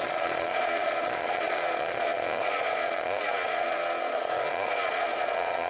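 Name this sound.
chainsaw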